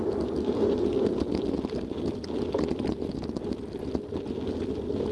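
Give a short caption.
A mountain bike rolling over dirt and gravel trail, with a steady rumble from the tyres and the shaking bike.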